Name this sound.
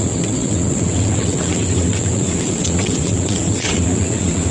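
insect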